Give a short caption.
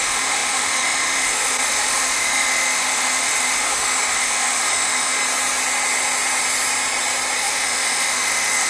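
Electric heat gun running steadily, a rush of air with a steady whine on top, blowing hot air to shrink heat-shrink tubing over a soldered cable joint.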